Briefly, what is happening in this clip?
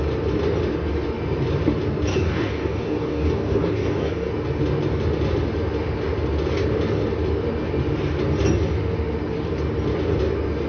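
Industrial xanthan gum mixer running steadily, its stainless steel cooling arms stirring thick paste: a constant low machine drone with occasional faint ticks.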